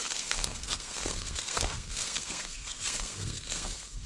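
Bison cow grunting low and faintly, a sign that she is stressed at being separated from the herd. Footsteps swish through tall grass alongside it.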